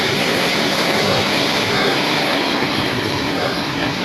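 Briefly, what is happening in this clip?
The Bhote Koshi river in flood: a steady, loud rush of fast muddy water.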